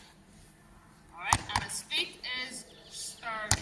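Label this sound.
ball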